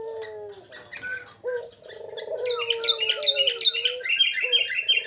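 Caged puter doves cooing in long, low, slightly falling notes, then from about halfway through a caged sooty-headed bulbul (kutilang) breaking in with a loud, fast run of chirps over the coos.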